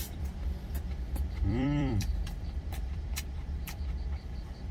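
Low, steady rumble of the truck's idling engine heard inside the cab, with a few light clicks of chopsticks and eating. About two seconds in, a short 'mmm' of enjoyment that rises and falls in pitch from the man chewing his food.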